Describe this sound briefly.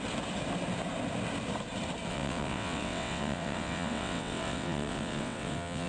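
1926 Illinois Central electric commuter train, a motor car and trailer pair, running past on the track and drawing away. The noise is steady throughout.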